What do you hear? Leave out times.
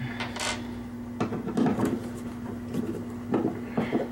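Irregular clicks, taps and a few brief scrapes of a screwdriver and hands working a plastic computer case fan and its sheet-metal mounting plate, unscrewing the plate, over a steady low hum.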